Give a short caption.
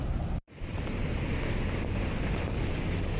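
Steady roar of water released through dam gates rushing down the river, with wind rumbling on the microphone.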